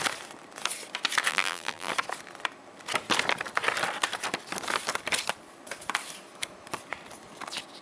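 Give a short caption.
Paper rustling and crinkling as a printed catalog booklet and paper leaflets are handled, unfolded and leafed through, coming and going with short pauses between.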